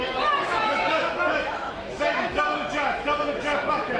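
Several voices talking and calling out at once, none clear enough to make out, in a large hall.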